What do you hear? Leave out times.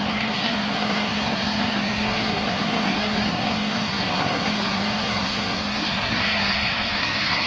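Large sawmill band saw running with a steady hum while a log is fed through its blade.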